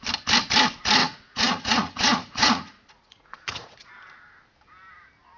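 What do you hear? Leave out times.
Cordless power driver with a socket undoing the 17 mm mounting bolt of a quad's rear shock absorber.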